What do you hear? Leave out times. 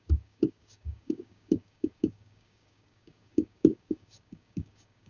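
A pen writing on paper: faint, irregular scratches and taps of the pen strokes.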